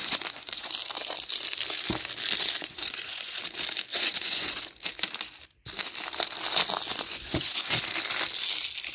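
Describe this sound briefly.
Plastic shrink wrap on a Blu-ray case crinkling as it is peeled and pulled off by hand.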